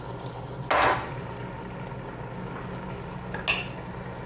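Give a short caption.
Metal kitchenware clanking.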